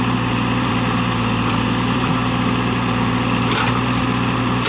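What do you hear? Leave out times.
JCB 3DX backhoe loader's diesel engine running steadily as the backhoe digs, with a few sharp knocks of the bucket striking stones.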